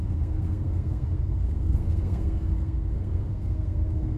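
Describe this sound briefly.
Bozankaya tram running along street track, a steady low rumble with a faint steady hum over it, heard from on board.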